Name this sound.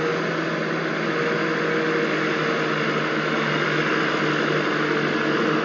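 engine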